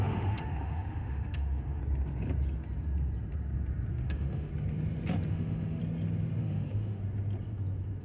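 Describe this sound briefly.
Car engine and road noise heard from inside the cabin while driving, the engine note rising and falling several times as the car speeds up and slows.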